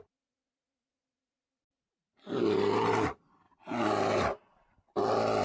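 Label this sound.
bear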